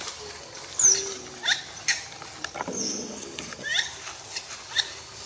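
A string of short, high-pitched animal chirps or squeaks, each sliding down in pitch, coming irregularly about once a second. A brief rustle about two and a half seconds in.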